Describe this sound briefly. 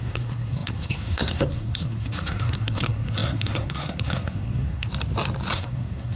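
Metal clicks, light rattling and scraping of a screwdriver and loose parts against an old angle grinder's metal gear head and housing as it is taken apart.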